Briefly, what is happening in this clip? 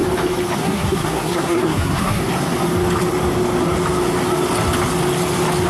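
Small kiddie ride train running along its track, with a steady whine and a few scattered clicks.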